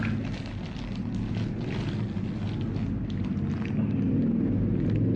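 Paper burger wrapper crinkling in the hands, a few sharp crackles, over a steady low engine-like drone that grows louder near the end.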